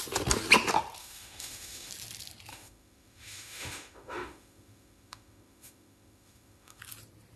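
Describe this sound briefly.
Hands handling slime materials and containers over a glass tray: scattered light taps and clicks, with three louder rustling, crinkling bursts.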